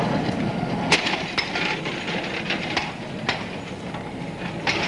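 Electric street tram running along its rails, a steady rumble broken by sharp, irregular clicks of the wheels over the track.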